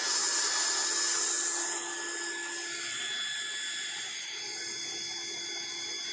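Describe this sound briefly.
LDK 1200W electric heat gun blowing hot air, its fan motor running with a steady whine.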